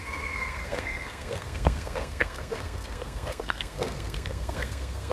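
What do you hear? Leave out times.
Close-miked eating: irregular chewing and mouth clicks from crunchy pork sai tan salad, with small clicks of a spoon in the food tray.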